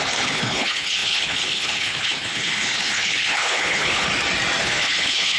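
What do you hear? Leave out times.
HO scale model Gordon locomotive running on its track.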